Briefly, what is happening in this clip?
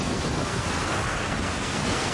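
Small waves washing up on a pebble beach.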